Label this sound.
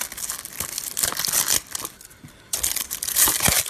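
shrink wrap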